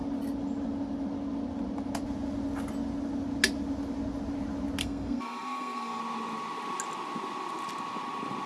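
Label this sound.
welder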